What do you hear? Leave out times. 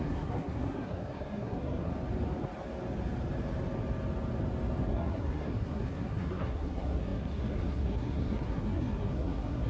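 Car ferry's engines droning steadily, with wind rumbling on the microphone on the open deck.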